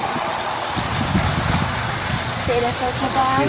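Wind buffeting the phone's microphone: an uneven low rumble that starts about half a second in and grows, with a faint voice near the end.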